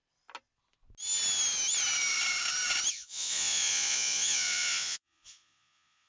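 Electric chop saw cutting steel bracket stock, in two long runs with a brief break just before three seconds in. A high motor whine sits over the cutting noise, sagging and briefly rising a few times as the blade is fed into the metal.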